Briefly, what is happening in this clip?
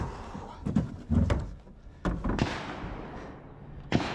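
A rifle and gear being handled against a pickup truck's bed.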